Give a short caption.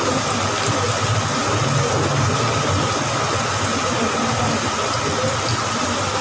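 Sliced onions sizzling steadily in hot oil in a pan on high flame, at the stage where they are turning translucent.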